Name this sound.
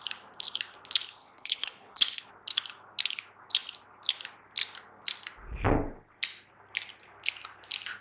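mouth sounds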